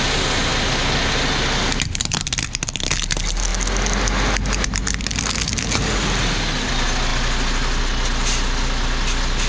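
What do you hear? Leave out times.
A heavy truck's engine running at a steady low rumble as the truck creeps forward and its tyre rolls over plastic toys. Brief sharp cracks of plastic breaking come several times.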